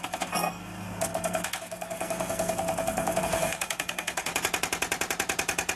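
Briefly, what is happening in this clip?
Jackhammer with a chisel bit breaking up asphalt around a road drain grate: long runs of rapid blows, with several short pauses.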